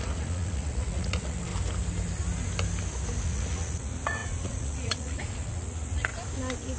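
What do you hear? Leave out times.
A ladle tapping and scraping against a camping pot as ramyeon noodles are stirred, a few sharp separate clicks, over a steady high insect drone and a low rumble.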